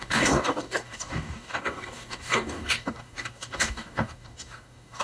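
Small plastic and metal parts of a cordless drill being handled and fitted by hand during reassembly: irregular clicks and short scraping rubs, the loudest about half a second in.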